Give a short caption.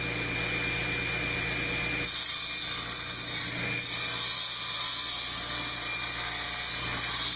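Table saw running steadily with an even hum while boards are crosscut on a sled.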